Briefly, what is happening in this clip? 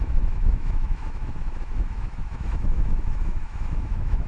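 Wind buffeting the microphone of a camera riding along on a moving road bike, a deep gusty rumble that rises and falls irregularly, over a steady rush of road noise.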